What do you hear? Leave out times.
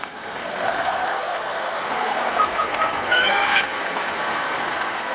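Studio audience applauding, with a few long held shouts over the clapping.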